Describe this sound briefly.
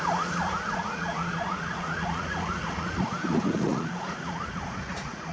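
Fast yelp siren of a Scania G480 heavy rescue truck.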